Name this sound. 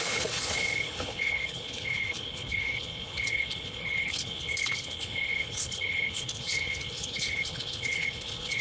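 cricket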